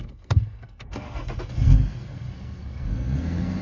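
Two clicks, then the BMW X5 xDrive30d's three-litre straight-six diesel fires with a loud low burst about two seconds in and settles to run. Near the end its note climbs as the engine is revved up to pull away.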